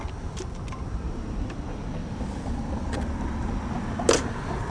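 Low steady rumble of road traffic, with a few light clicks of fishing gear being handled and one sharp click about four seconds in.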